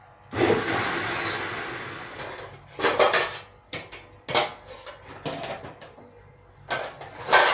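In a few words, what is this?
blender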